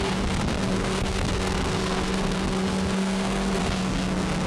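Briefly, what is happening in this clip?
Race car engine heard from inside the stripped, roll-caged cabin while it is driven hard on track, very loud, with a constant noise of wind and tyres beneath it. The engine note holds fairly steady.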